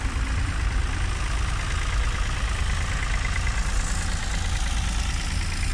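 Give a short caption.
Several vintage tractor engines running at low revs as the tractors pull slowly past one after another, with a crowd chattering.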